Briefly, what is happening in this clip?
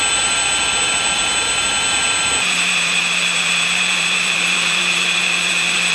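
3D-printed electric ducted fan on a brushless motor, run steadily in a string of short test recordings at different thrust settings with toroidal and standard bladed fans.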